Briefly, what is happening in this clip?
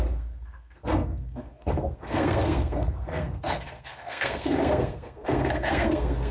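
A bar being worked off a wooden door panel to open it: repeated bouts of wood scraping and rubbing, with knocks.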